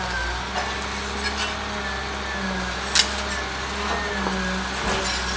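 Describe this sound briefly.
Caterpillar 950H wheel loader's diesel engine working under load as the bucket is pushed into and lifted out of a rubble pile, with a whine that rises and falls in pitch.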